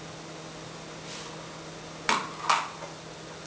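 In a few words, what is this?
cable connector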